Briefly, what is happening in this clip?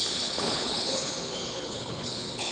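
Futsal players' shoes squeaking on the hard indoor court, high and shifting in pitch, with a few sharp knocks of the ball being struck or bouncing.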